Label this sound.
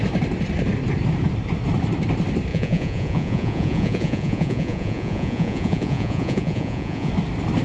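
freight train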